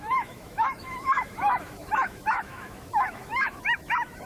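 A dog yipping over and over in short, high-pitched barks, about two or three a second.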